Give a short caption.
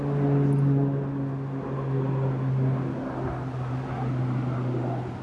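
Propeller engine of a low-flying firefighting plane passing overhead, a steady drone that falls slightly in pitch.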